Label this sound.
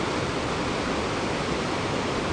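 river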